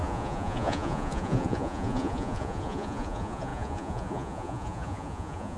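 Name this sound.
wind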